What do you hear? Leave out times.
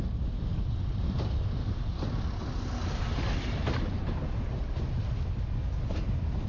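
Wind buffeting the microphone: a steady low rumble.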